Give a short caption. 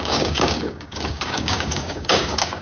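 A Tibetan mastiff and a smaller dog scrambling up a brick wall and through an open window frame: irregular knocks and scrapes of paws against brick, sill and frame.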